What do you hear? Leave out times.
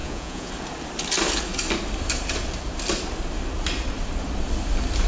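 Scattered sharp clicks and knocks of metal bicycle parts being handled during work on a Schwinn mountain bike, with a steady low rumble underneath.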